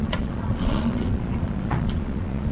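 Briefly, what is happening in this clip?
Close-up mouth sounds of chewing a mouthful of rice and curry, with wet smacks and squelches as fingers mix rice into curry on the plate. Scattered sharp clicks and smacks run over a steady low hum.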